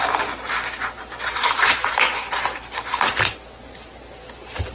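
Paper planner sticker sheet rustling and crinkling as stickers are peeled off its backing, with a couple of sharp snaps about two and three seconds in. The handling noise quietens near the end.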